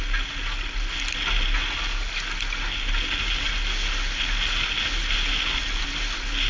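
Wind buffeting the camera's microphone over the rush of water along a small sailboat's hull under sail in a chop, with a couple of small clicks about a second and two and a half seconds in.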